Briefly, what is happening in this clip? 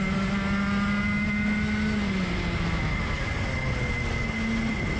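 Rotax Max Junior 125cc two-stroke kart engine heard onboard, its revs climbing on the straights and falling away into the corners, over and over. A steady high whine runs underneath.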